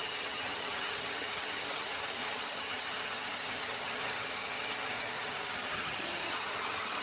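Corded circular saw starting up and cutting through a thin plywood sheet along a straight-edge guide. Its high motor whine sits steady over the cutting noise, drops in pitch about five and a half seconds in, recovers, and drops again near the end.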